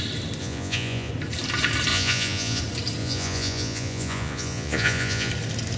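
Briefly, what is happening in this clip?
Hot oil in a frying pan sizzling softly around broken dried red chillies, with scattered small crackles and pops, as the oil heats for a rasam tempering.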